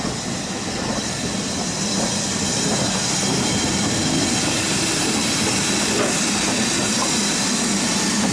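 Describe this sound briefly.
Ivatt Class 2MT 2-6-2T steam tank locomotive hissing steam at close quarters, with a few light knocks from the engine.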